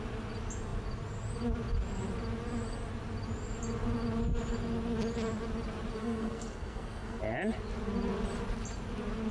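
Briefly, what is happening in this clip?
Honeybees buzzing around an open hive: a steady, wavering hum that swells as bees fly close.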